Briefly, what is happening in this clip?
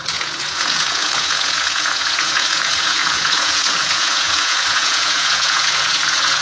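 Hot oil sizzling under raw chicken pieces in a metal pot: chicken being fried in oil with onions and spice paste.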